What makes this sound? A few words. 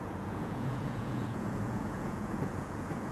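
passenger train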